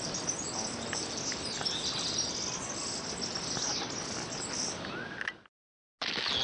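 Countryside ambience: faint bird chirps and insects over a light background hiss. About five and a half seconds in there is a click and half a second of dead silence at an edit, followed by louder, quick, repeated bird chirps.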